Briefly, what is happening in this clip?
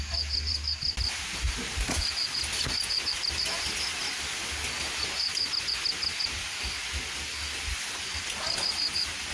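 Forest ambience: a high chirping call repeated in short rapid runs of about five or six notes, several times over, with a few sharp clicks.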